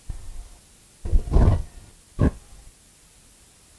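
A man's exasperated vocal sounds: three short non-word utterances, the middle one the longest and loudest, voicing frustration at finding a second fault.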